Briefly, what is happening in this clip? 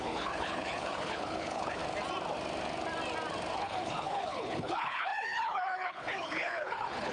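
Passers-by talking as they walk by, several voices overlapping in casual conversation.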